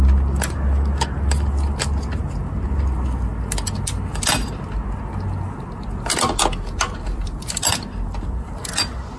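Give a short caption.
Scattered metal clinks and clicks of a socket wrench working loose the 10 mm bolts on a vehicle speed sensor, some in quick clusters, over a low rumble.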